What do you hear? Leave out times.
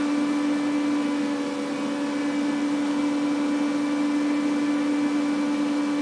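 A steady electrical hum.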